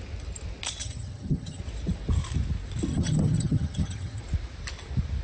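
Light metallic clinks and jingling from a dog's collar and leash hardware as it is handled, with a sharp click about half a second in and another near the end. Dull low thumps and rustling of handling and movement, loudest about halfway through.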